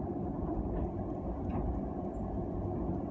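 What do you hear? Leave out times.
Tram running along street track, heard from inside the driver's cab: a steady low rumble of wheels on rail and running gear.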